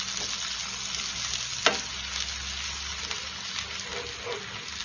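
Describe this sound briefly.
Chopped onion and garlic sizzling in hot mustard oil in a frying pan while being stirred with a wooden spatula.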